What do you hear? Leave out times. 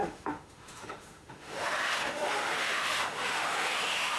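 Siegley StS #7 jointer-size bench plane cutting long shavings off a straight-grained pine board.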